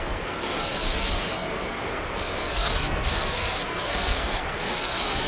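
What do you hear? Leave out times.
Aerosol spray paint can spraying in many short bursts against a freight car's side.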